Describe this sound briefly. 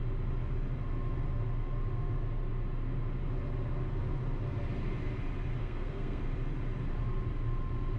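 Ship's deck crane machinery running with a steady, loud low drone, and a few faint clicks now and then.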